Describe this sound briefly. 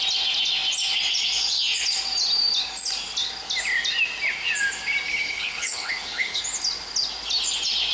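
Forest bird chorus: many birds singing at once, with rapid trills, chirps and whistled phrases overlapping throughout.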